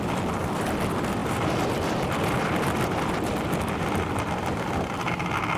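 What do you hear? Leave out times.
Steady rolling noise of a bicycle riding along a tarmac lane.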